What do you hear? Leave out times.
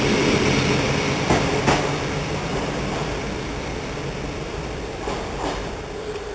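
Passenger coaches of an electric-hauled train rolling away along the platform, wheels clicking over rail joints as the rolling noise slowly fades.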